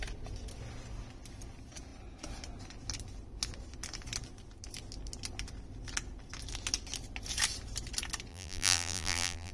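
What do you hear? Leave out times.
Magic: The Gathering booster pack's foil wrapper crinkling and tearing as it is opened by hand, in an irregular run of short crackles.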